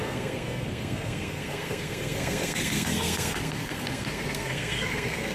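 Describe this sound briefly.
Steady low rumble of street traffic with the hiss and crackle of hot oil bubbling in a large frying pot.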